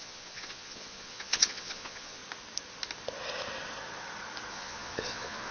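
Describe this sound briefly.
A cat biting and chewing rose petals: scattered small clicks and crunches.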